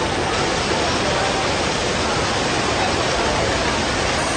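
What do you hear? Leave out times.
Trevi Fountain's water spilling down its stone cascades into the basin: a steady rush of water.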